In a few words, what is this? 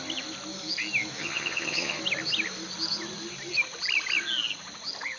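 birds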